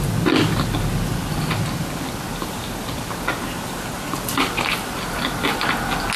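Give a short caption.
Close-miked eating sounds.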